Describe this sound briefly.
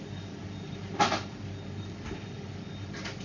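Handling noises from an aluminium airsoft Moscart shell being worked on a tabletop.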